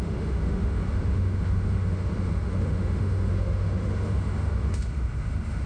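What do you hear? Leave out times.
A vehicle on the move.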